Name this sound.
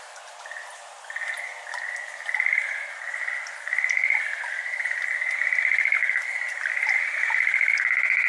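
frog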